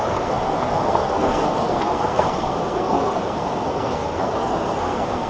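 Shallow, rocky mountain stream flowing over stones and gravel: a steady rushing of water.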